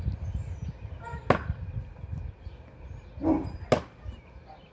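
Steel throwing stars striking and sticking into the end grain of a log-round target: three sharp thwacks, one to two and a half seconds apart. A softer, duller knock comes just before the second strike.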